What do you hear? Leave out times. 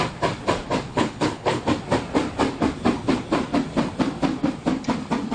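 Class 99.32 narrow-gauge 2-8-2 steam locomotive pulling away with a long train.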